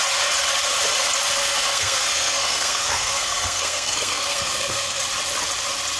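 Pakora batter frying in hot oil in a steel karahi: a steady sizzle that eases slightly toward the end.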